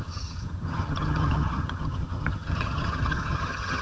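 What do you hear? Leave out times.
Wind noise on the microphone of a skier going downhill, heaviest at the low end, with the hiss and scrape of skis sliding over packed snow.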